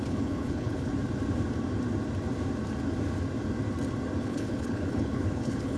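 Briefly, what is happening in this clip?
Steady running noise of a car heard inside the cabin, with a few light clicks.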